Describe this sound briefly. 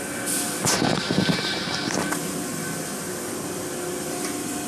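Automatic tunnel car wash heard from inside the car: a steady rush of machinery and water spray with a low hum.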